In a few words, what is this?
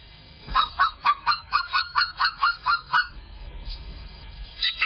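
dog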